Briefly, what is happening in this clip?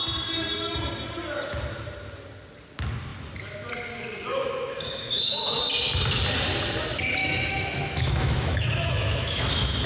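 Basketball bouncing and dribbling on a hardwood gym floor, echoing in the large hall, among players' voices.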